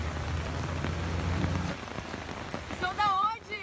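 Heavy rain pouring onto a flooded street, with a low steady vehicle engine hum for the first couple of seconds. A brief high-pitched voice cries out near the end.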